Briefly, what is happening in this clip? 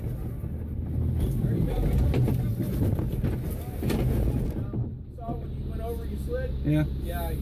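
An off-road vehicle's engine runs and revs under load while crawling over rock, with sharp knocks from the rocks.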